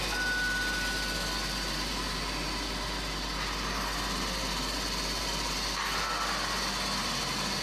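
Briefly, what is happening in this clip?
Steady mechanical hum and whir of motorized moving-head stage lights and the light-show gear around them.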